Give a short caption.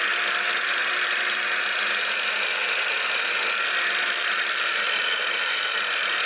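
Electric sliding mitre saw running at full speed, its blade cutting through a thick timber board: a loud, steady motor and blade noise.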